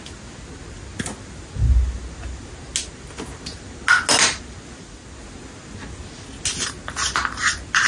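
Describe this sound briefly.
Small sharp clicks and pops from hands working slime and makeup.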